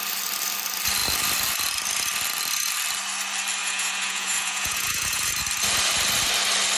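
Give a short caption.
Electric angle grinder running with its disc grinding an aluminium rod, the noise swelling louder when the metal is pressed to the disc.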